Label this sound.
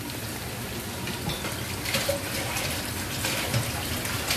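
frying garlic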